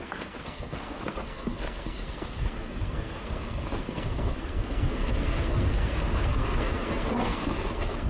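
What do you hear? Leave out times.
Wind buffeting the handlebar camera's microphone and an electric mountain bike's tyres rolling over leaf-covered forest dirt on a descent, with knocks and rattles from the bike over bumps.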